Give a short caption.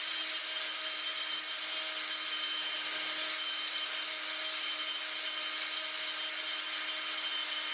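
Electric drill running steadily, spinning a brass screw coated in abrasive grinding compound against the steel muzzle of a 9mm carbine barrel to lap a new crown.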